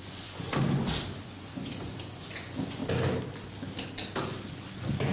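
Handling noise on a tabletop as trading-card packs and cards are shifted across: several knocks and thumps with some rustling between them.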